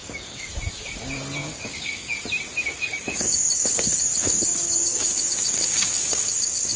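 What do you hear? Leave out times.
Insects droning steadily in the background.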